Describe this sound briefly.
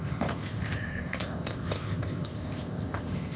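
Hand work on motorcycle engine parts: short irregular clicks, taps and light scrapes over a steady low hum.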